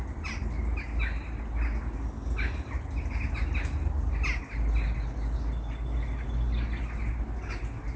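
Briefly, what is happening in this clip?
Birds calling, with many short chirps and calls scattered throughout.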